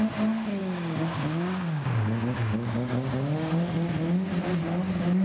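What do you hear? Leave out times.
Lada 2107 rally car's engine revving hard as the car slides through a gravel corner.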